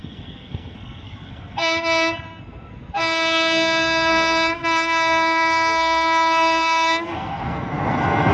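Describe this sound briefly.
Indian Railways express train passing at full speed. Its locomotive horn gives one short blast.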